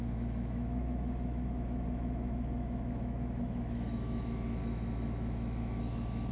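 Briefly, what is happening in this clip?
Komatsu PC16 mini excavator's diesel engine running steadily under load as the machine pushes wood chips with a hydraulic plow.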